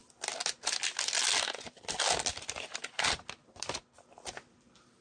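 Foil wrapper of a 1999 Topps Gold Label trading card pack being crinkled and torn open, a run of crackly rustles lasting about three seconds, followed by a few faint taps.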